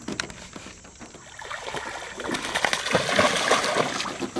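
A hooked bass splashing and thrashing at the water's surface. The splashing builds about halfway through and is loudest a little before the end.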